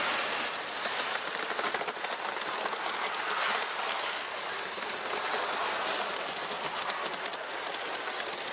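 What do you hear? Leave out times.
Large-scale garden-railway model of a steam locomotive pulling its train along the track. A steady running noise with the clicking of wheels over rail joints, going on without a break.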